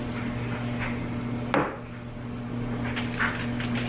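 Small metal spring-loaded ice cream scoop working thick brownie dough out of a mixing bowl. There is one sharp click or knock from the scoop a little before halfway, and faint scrapes later, over a steady low hum.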